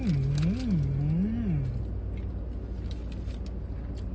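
A car's engine idles with a steady low hum inside the cabin. About half a second in, a person hums three rising-and-falling notes with the mouth closed, and light clicks of eating and handling food come and go.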